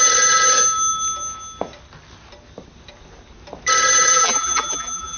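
Telephone ringing twice: a trilling ring lasting about a second and a half, then a shorter second ring about three seconds later.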